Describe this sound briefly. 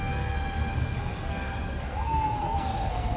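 Low rumble of a heavy truck.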